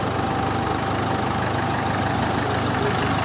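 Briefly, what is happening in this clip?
Troller T4's turbodiesel engine running steadily at low speed.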